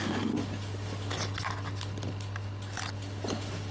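Hand handling a plastic battery charger on carpet: a brief scuffle, then a few faint separate clicks, over a steady low electrical hum.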